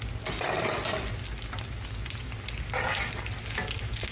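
Metal spatula scraping and clinking against a cast-iron skillet twice, about half a second in and again around three seconds, as fried pies are turned. Underneath, the shallow frying grease sizzles with small pops.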